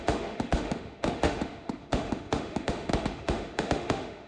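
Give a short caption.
Aerial fireworks firing in quick succession.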